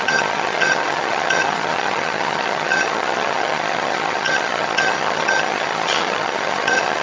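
Short high confirmation beeps from a Yaesu FT3D handheld radio, about ten at uneven intervals, each sounding as a key on its touchscreen keyboard is tapped to enter a memory name.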